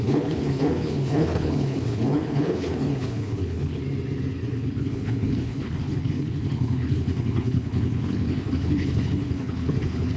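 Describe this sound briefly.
Kawasaki ZZR600's four-cylinder engine running, its revs rising and falling several times, holding steadier for a while.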